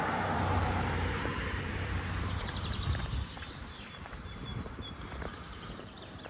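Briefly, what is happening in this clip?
A car passing along a residential street.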